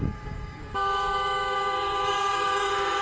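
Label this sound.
car horn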